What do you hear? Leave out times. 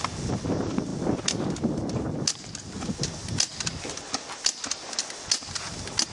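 Airsoft pistols firing single shots.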